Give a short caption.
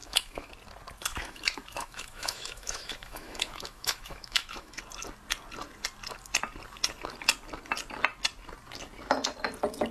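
Chewing of sea snail meat: a dense run of wet mouth clicks, with chopsticks and shells clicking against the plate and sauce cup now and then.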